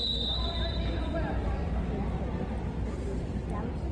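A volleyball referee's whistle blows once: a single shrill note, loudest at the start and dying away within about a second, ringing in the gym.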